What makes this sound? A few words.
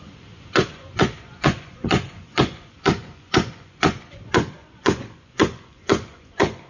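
hammer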